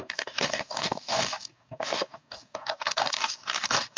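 Cellophane shrink-wrap crinkling and tearing as a sealed hockey card box is unwrapped and its cardboard flap opened, a rapid, uneven run of crackling rustles.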